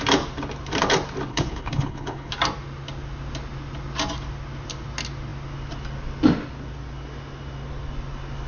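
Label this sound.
screwdriver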